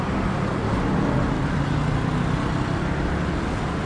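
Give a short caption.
Street traffic: a steady wash of vehicle engines and tyres, with vehicles passing close and growing louder a couple of times in the later part.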